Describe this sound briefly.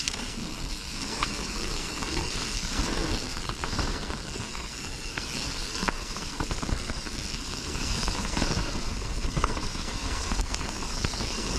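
Privateer 161 enduro mountain bike riding down a dirt trail: wind buffeting the microphone, tyres rolling over the ground, and short knocks and rattles from the bike over bumps.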